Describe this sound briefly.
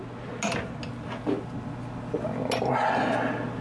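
Steel-on-steel clinks and knocks as a 1-2-3 block is lifted off a lathe's quick-change tool post and a wrench is brought to its nut.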